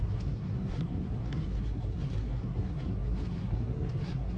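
Steady low roar of an airliner cabin in flight, with light crinkling of aluminium foil being peeled back from a hot meal dish.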